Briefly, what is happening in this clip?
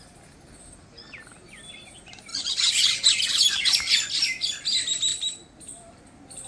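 Common mynas giving dense, rapid chattering calls in two loud bursts.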